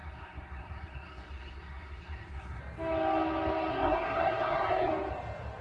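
Approaching train's locomotive horn sounding one long chord blast of about two and a half seconds, starting about halfway through, over a low steady rumble.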